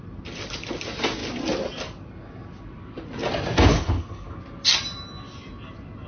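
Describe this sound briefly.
Kitchen handling noises on a tabletop as a knife is brought to the cutting board: rustling.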